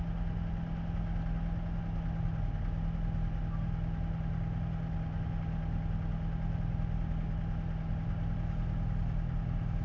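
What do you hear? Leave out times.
A large engine idling steadily, a low even hum with a thin steady higher tone above it.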